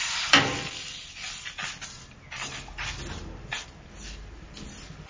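Beaten eggs sizzling on a hot, oiled stainless-steel griddle plate, the hiss strongest at the start and fading, while a silicone spatula spreads them in a series of short strokes.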